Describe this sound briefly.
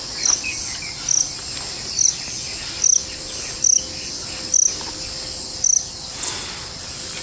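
Summer insect chorus.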